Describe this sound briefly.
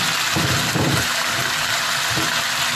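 Chicken, potato, carrot and mushroom in chili sauce sizzling in a frying pan, a steady hiss, with a few light knocks scattered through it.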